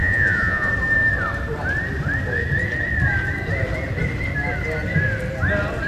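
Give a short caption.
Palomino reining horse loping on soft arena dirt, its hoofbeats a dull uneven drumming.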